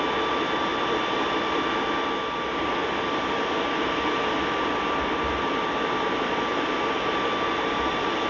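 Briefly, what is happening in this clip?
Jet aircraft turbine engines running, a steady rushing noise with a high, even whine.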